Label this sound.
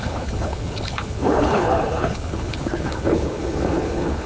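electrofisher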